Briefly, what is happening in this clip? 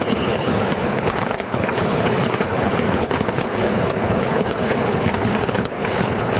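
New Year's Eve fireworks: a continuous dense barrage of bangs and crackles from many rockets and firecrackers going off at once.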